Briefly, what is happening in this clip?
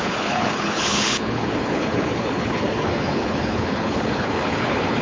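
Steady city street noise of road traffic by a tram stop, with a Metrolink Bombardier M5000 tram standing at the platform.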